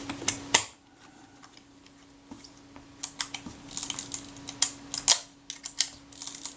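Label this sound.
camera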